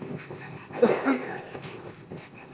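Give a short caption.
A puppy panting in quick, irregular puffs as it plays.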